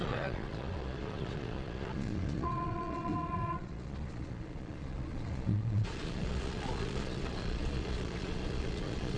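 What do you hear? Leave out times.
Steady low rumble of a passenger train running, heard inside the carriage.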